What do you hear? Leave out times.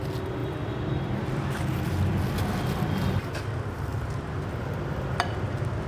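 Steady hiss of simmering broth pots at a noodle stall's cooking station, with a few short, sharp clinks of utensils against bowls and steel trays while a bowl of noodle soup is put together.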